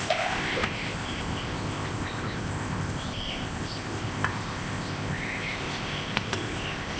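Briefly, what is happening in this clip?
Forest ambience: a steady background hiss with faint, scattered bird chirps and a few sharp clicks.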